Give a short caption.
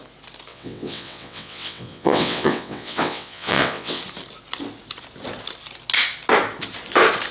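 Leafy foliage (ivy and evergreen sprigs) rustling and crinkling as it is handled and pushed into floral foam, with about half a dozen sharp snips of florist's scissors cutting the stems.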